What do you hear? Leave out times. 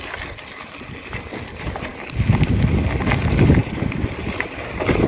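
Bicycle riding on a dirt and gravel road: continuous tyre noise on the gravel, with wind buffeting the microphone.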